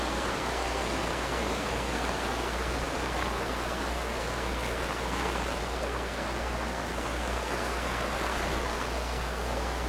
頭城鎮外澳里, Yilan County - sound of the waves
In the beach, There are boats on the distant sea, Hot weather, sound of the waves
Zoom H6 MS+ Rode NT4
Yilan County, Taiwan, 29 July 2014, 15:01